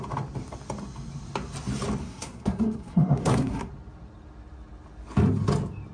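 Small plastic boxes of steel mould pins being handled and set down on a table, the steel parts rattling inside: a run of clattering knocks, then a louder single knock about five and a half seconds in.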